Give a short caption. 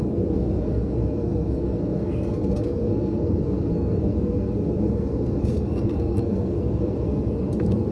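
Airliner cabin noise during takeoff: the engines and airflow make a steady low rumble heard from inside the cabin.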